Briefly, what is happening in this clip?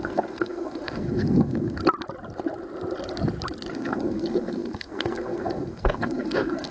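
Underwater sound of water moving around a submerged waterproof compact camera: a muffled, gurgling wash that swells and fades in slow surges, with frequent small clicks and knocks.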